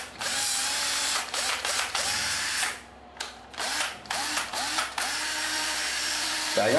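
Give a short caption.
Makita 10.8 V cordless driver-drill running off the trigger.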